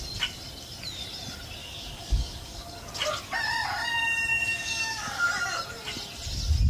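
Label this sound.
rooster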